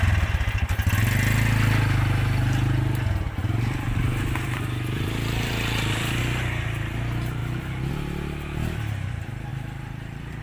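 Motorcycle engine starting and revving, then running on steadily and gradually fading.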